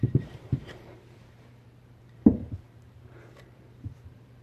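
A few soft knocks as turned wooden pepper mill bodies are handled and set down on a cloth-covered table: a small cluster in the first second, the loudest single knock about halfway through, and a faint one near the end.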